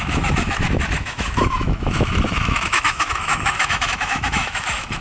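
A steady, engine-like running sound with a fast rattle of fine clicks.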